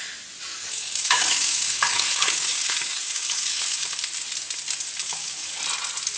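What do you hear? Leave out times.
Food frying in hot oil.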